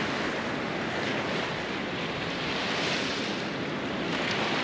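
Ocean surf washing in over a shallow, rocky shoreline: a steady rushing of breaking and receding waves.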